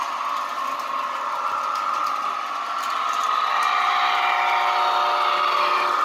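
Model diesel locomotive running along its track: a steady mechanical hum with several held tones, growing louder in the second half as the train approaches.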